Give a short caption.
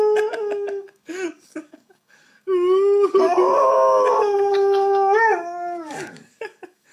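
A Grand Basset Griffon Vendéen and its owner howling together in long held howls.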